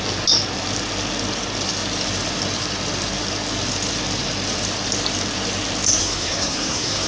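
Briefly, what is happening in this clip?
Cornflour-coated potato sticks deep-frying in hot oil in a kadai.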